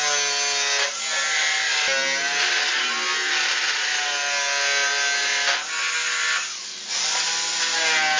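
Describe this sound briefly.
Makita corded jigsaw cutting through a wooden board, its motor running under load with a wavering pitch and the blade rasping through the wood.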